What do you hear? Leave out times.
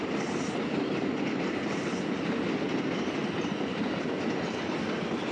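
A Bombardier R142 subway train passing close by at speed: a loud, steady sound of steel wheels on rail, with occasional clicks.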